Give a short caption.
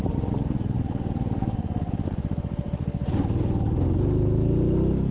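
Mutt motorcycle's single-cylinder engine running under load on a rough gravel road, its revs rising and falling several times with the throttle.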